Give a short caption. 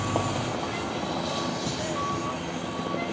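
Emergency vehicles passing on the road in several short clips cut together: fire engines and a fire department car going by, with engine and road noise.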